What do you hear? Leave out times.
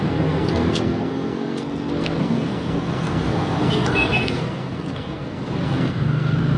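Road traffic running past.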